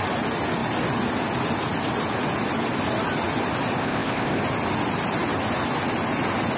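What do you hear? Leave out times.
Water falling in a continuous curtain from the rim of a round fountain and splashing onto the tiles and into its pool: a steady, unbroken rush.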